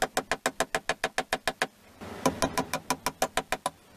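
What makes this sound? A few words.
hand tool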